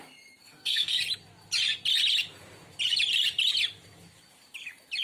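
Pet budgerigars chirping in a cage: four loud bursts of rapid, scratchy chirps in a row about half a second in, then two shorter chirps near the end.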